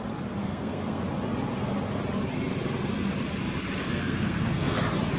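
Steady background traffic noise from motor vehicles, growing louder in the second half.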